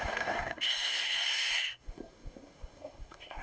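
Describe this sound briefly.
A scuba diver breathing through a regulator underwater: two full breaths, each a rushing, bubbling exhale and a hissing draw of air.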